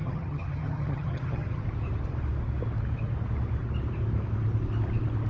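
Steady rush of river water, the river running at raised flows.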